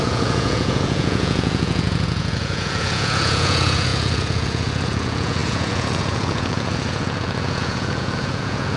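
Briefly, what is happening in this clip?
Motorcycle engines accelerating out of a bend and passing close by, one after another, each note rising in pitch as it pulls away.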